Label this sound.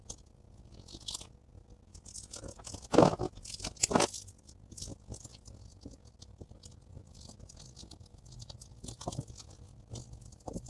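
tape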